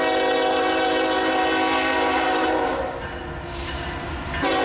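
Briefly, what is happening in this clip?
Union Pacific freight locomotives' air horn sounding several blasts at a grade crossing.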